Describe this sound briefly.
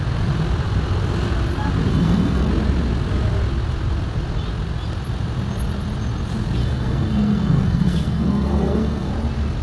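Steady low rumble of motor traffic nearby.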